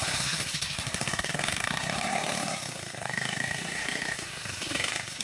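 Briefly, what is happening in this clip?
Classic trials motorcycle engines running at low revs and blipping up and down in pitch as the bikes pick through a slow, tight section.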